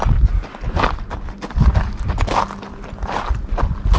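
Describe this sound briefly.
Footsteps crunching on loose lava rock and cinder gravel, uneven steps at a walking pace over a low rumble.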